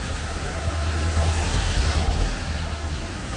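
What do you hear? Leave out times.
City street traffic on wet roads: vehicles passing with tyre hiss over a steady low rumble.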